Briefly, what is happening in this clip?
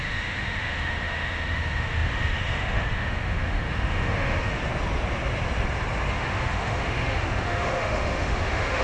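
Airbus A350-900 airliner's Rolls-Royce Trent XWB engines through a landing, heard as a steady jet rush with a fan whine.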